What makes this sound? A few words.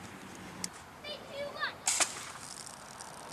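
bottle rocket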